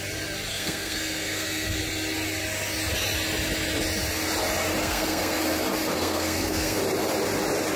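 Electric air blower running steadily, blowing loose dust out of a car's engine bay, with a steady hum and a rush of air that grows louder about halfway through.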